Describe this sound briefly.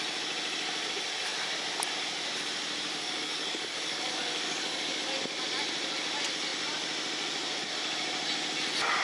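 Steady outdoor background noise.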